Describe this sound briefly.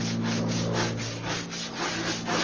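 A brush scrubbing an outboard motor's engine cowling in rapid back-and-forth strokes, working a cleaner into the surface.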